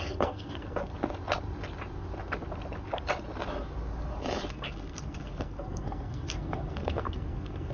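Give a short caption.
Close-miked eating of saucy giant prawns: biting and chewing.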